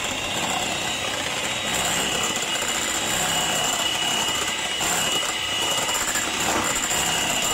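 Electric hand mixer running steadily with a high whine, its twin beaters whisking a freshly added egg into creamed butter-and-sugar cake batter in a glass bowl.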